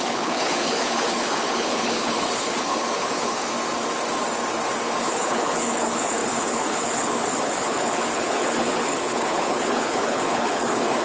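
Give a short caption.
N700-series Shinkansen train pulling slowly into the platform: a steady rolling rumble.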